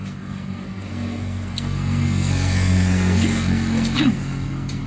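A motor vehicle's engine passing close by, growing louder over the first few seconds and then easing off.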